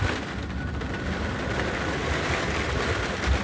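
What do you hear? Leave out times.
Steady outdoor hiss with no clear tone.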